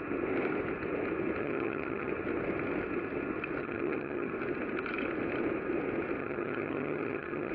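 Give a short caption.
Bicycle rolling along a road.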